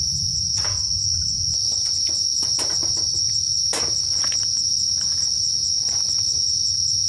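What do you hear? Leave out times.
Crickets trilling steadily in one continuous high chorus. Now and then the short knock or click of split firewood and kindling being handled and stacked.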